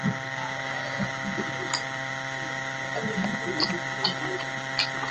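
Fingers mixing and mashing boiled rice with mung dal bhorta on a steel plate: soft squishing with a few sharp clicks, over a steady electrical hum.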